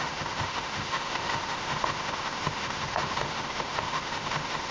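Shaving brush whipping lather in a ceramic shaving scuttle: a steady wet swishing, dense with fine crackles and one sharper click about three seconds in. The lather is being worked further to make it creamier, and its sound tells how far it has come.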